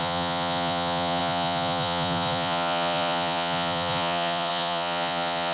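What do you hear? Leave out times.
Two-stroke chainsaw felling a beech.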